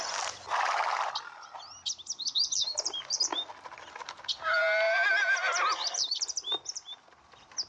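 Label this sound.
horse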